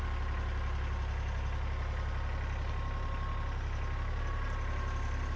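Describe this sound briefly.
Kubota compact tractor's diesel engine running under load while its front loader pushes into dirt and brush. A steady whine runs over the engine, and its pitch sags and recovers a few times as the machine labours.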